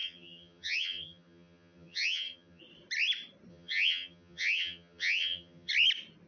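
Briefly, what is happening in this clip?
A cockatiel whistling and chirping: scattered whistled notes and short trills.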